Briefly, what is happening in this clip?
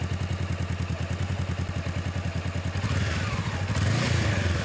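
Honda CB500F's parallel-twin engine through its stock exhaust, warmed up and running stationary: idling steadily.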